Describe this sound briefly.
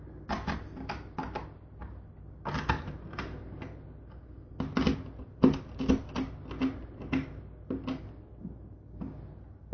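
Sped-up clicks and taps of small parts being handled: screws, nuts and 3D-printed feet being fitted to a plastic utility box.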